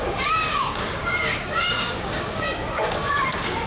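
Young children's high-pitched voices calling out, a few short rising-and-falling cries over a background of outdoor noise.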